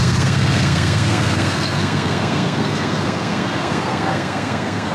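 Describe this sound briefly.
A motor vehicle passes close by.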